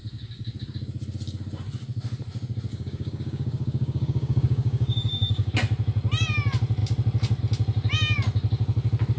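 Kitten meowing four times in high, short calls over the steady low throb of a nearby engine running, which grows louder about three and a half seconds in and drops away at the end.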